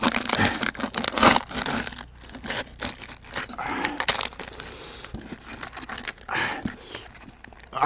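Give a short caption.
A knife cutting and hands tearing through the crisp roasted skin and meat of a whole roasted goat: irregular crackling, crunching and tearing with many sharp clicks, the leaves beneath crinkling.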